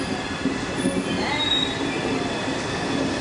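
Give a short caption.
Freight trains rolling past close by, a steady rush of wheel and wagon noise.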